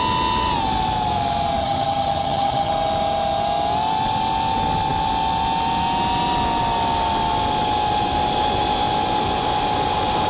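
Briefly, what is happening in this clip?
FPV quadcopter's brushless motors whining at several slightly different pitches over steady propeller and wind noise, heard through the onboard action camera's microphone.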